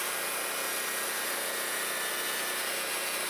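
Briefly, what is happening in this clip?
Norwood portable bandsaw mill's gas engine running steadily.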